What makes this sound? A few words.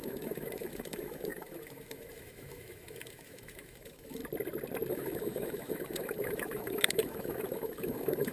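scuba bubbles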